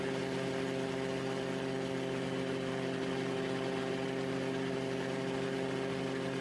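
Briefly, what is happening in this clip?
Quicksilver ultralight's engine and propeller running steadily at cruise power in flight, heard from the open cockpit as a constant, even drone.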